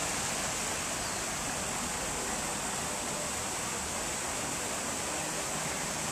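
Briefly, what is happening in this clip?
Steady rush of fountain water splashing down stone tiers, recorded on a pocket camcorder's built-in microphone.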